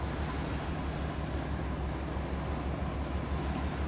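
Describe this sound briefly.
Tugboat engine running with a steady low hum, under the rush of water and wind noise on the microphone.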